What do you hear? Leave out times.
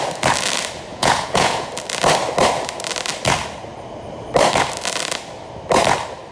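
Fireworks going off.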